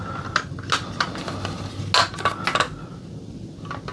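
Sharp clicks and taps of hard plastic parts of a toy grapnel gun prop replica being handled, with a cluster of clicks in the first three seconds, the sharpest about two seconds in, then a few fainter taps.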